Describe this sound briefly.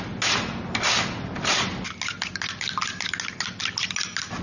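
Food preparation with kitchen utensils in a bowl.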